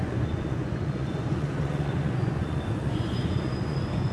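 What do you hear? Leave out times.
Motor scooter riding in dense city traffic: a steady low rumble of engine, road and surrounding motorbikes.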